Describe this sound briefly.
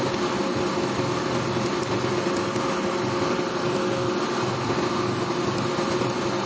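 Excavator's diesel engine idling steadily, with a constant hum carried over the low throb.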